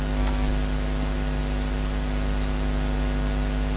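Steady electrical mains hum with a buzzy stack of tones over a faint hiss, with one faint click about half a second in.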